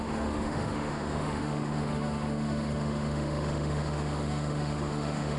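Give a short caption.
U.S. Army UH-72 Lakota twin-turbine helicopter approaching.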